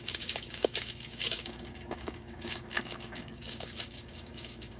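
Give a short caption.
Small plastic packaging crinkling and rustling as it is handled and opened, with many light irregular ticks and clicks.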